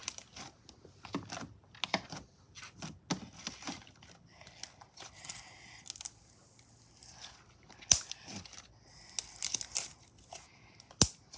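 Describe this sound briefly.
Pink slime being squeezed and kneaded by hand, giving irregular wet crackling and squishing.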